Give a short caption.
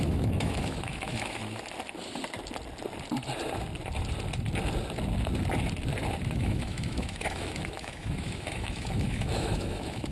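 Mountain bike rolling fast over a rocky dirt trail: tyres crunching on gravel and loose stones.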